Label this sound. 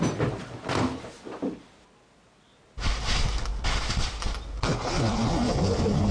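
protective suit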